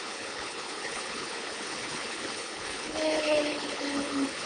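Steady rushing noise with no rhythm, joined about three seconds in by a short voice sound lasting just over a second.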